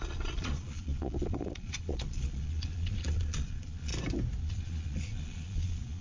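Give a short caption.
Scattered clinks and knocks of metal tools and the camera being handled under a car, over a steady low rumble.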